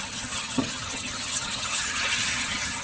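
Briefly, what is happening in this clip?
Cherry tomatoes, onion and chili sizzling in olive oil in a frying pan as a wooden spatula stirs them, with a few knocks of the spatula against the pan.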